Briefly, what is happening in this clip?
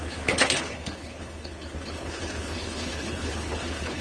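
A steady low hum.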